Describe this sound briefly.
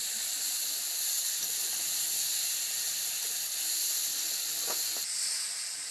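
Pumpkin pieces sizzling in hot oil in a wok while a spatula stirs them, with a few scrapes of the spatula on the pan.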